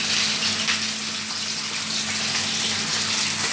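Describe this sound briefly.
Two whole marinated fish shallow-frying in hot oil in a stainless steel pan, sizzling steadily with fine crackles.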